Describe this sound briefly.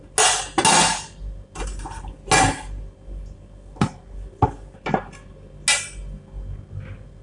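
A metal spoon and an aluminium pot lid knocking and clattering as the lid is handled and lifted off a large aluminium cooking pot: about ten sharp metallic clanks.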